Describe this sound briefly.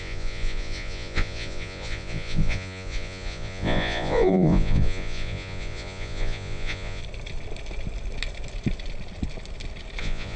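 Underwater ambience picked up by a diver's camera.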